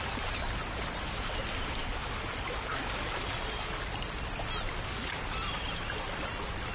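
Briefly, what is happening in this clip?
Beach surf.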